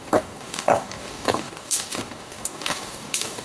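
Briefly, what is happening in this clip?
Wet dead sticks snapped by hand one after another for kindling.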